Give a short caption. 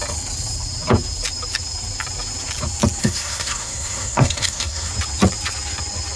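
Sharp clicks and taps of small lead bullet slugs being handled and set down on a mat.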